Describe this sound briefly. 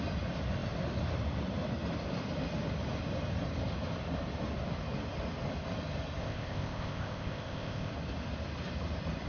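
Freight train cars rolling past, steel wheels running steadily on the rails.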